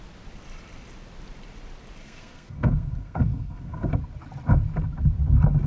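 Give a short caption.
Kayak on choppy sea: faint wind and water hiss.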